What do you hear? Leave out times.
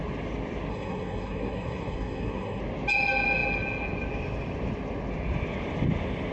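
JR East DE10 diesel-hydraulic locomotive moving slowly, its engine running.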